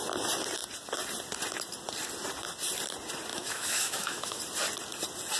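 Footsteps on dry, gravelly dirt: irregular crunches and crackling clicks, roughly one every half second to a second.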